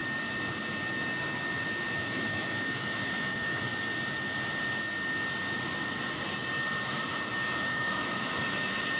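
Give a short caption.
Food-processing line machinery running: loud, steady machine noise with a constant high-pitched whine on top, unchanging throughout.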